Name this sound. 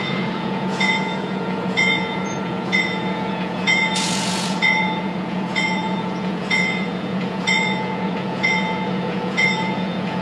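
locomotive bell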